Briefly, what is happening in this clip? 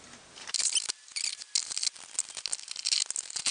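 Handling noise from a 3D-printed plastic watch frame assembly: a few sharp clicks and light knocks.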